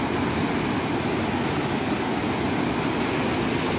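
Shallow mountain stream rushing and splashing over boulders: a steady, loud rush of white water.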